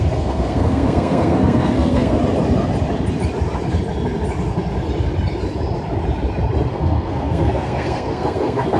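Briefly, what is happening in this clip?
Freight train cars rolling past: a steady rumble of steel wheels on the rails with clickety-clack over the rail joints, swelling and easing a little as the cars go by.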